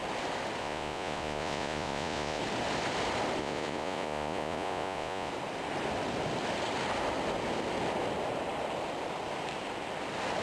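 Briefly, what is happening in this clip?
Heavy surf on a storm-whipped sea: waves breaking and washing in a steady, dense rush, with wind, swelling a little now and then.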